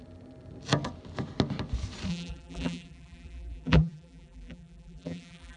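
A string of irregular knocks and clicks, the loudest about half a second in and again about three and a half seconds in, with a brief hiss between them.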